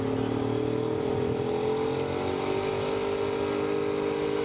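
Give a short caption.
Ford Super Duty diesel pickup's engine running at high revs on a pulling truck.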